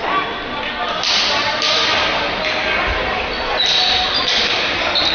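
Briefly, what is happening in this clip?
Indoor hockey play in a sports hall.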